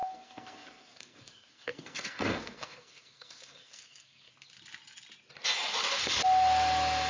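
SUV's warning chime sounding as a steady tone, a thud about two seconds in, then the engine starts about five seconds in and runs, with the chime tone sounding again over it.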